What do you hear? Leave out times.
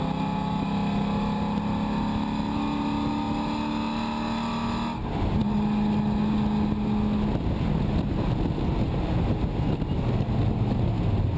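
Race car engine running hard, its pitch climbing and falling as it accelerates and slows, with several brief dips where the throttle lifts.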